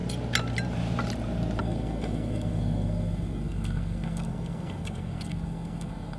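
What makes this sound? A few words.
prawn shell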